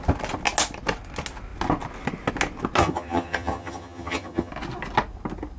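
Plastic lure packaging being handled as a lure is put back in: irregular crinkles, clicks and taps, with the sharpest clicks about a second in and about three seconds in.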